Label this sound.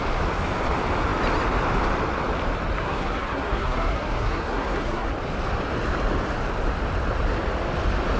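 surf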